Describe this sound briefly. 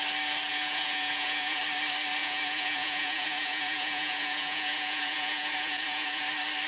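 Small handheld rotary tool with a felt polishing bit, spinning a quartz egg polish with 50,000-grit diamond powder. The motor comes up to speed just as it starts.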